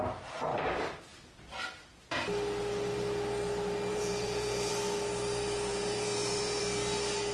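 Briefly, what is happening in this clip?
A few knocks of plywood pieces being set down and handled on a saw table.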